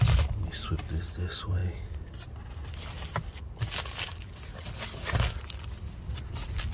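Plastic wrapping crinkling and tearing as a new cabin air filter is unwrapped and handled, with a few soft thumps of the filter frame being set down.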